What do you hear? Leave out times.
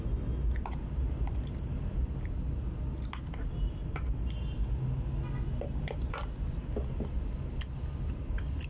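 A person chewing food close to the microphone, with a metal spoon clicking and scraping against a plastic food container at scattered moments.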